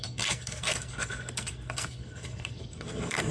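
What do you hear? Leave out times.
Small knife cutting and scraping the inside of a notch in a green bamboo pole: irregular runs of sharp cuts and clicks, some in quick clusters.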